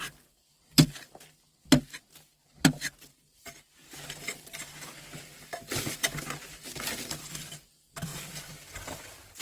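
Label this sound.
hoe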